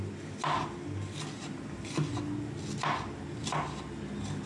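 Kitchen knife chopping green bell pepper on a wooden chopping board: about five sharp, unevenly spaced cuts.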